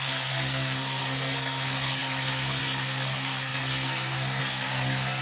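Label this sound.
power drill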